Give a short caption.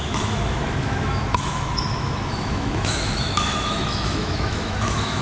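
Pickleball rally in a large indoor hall: several sharp pops of paddles striking the plastic ball, from this court and neighbouring ones, among short sneaker squeaks on the court floor. A steady low rumble of the hall runs underneath.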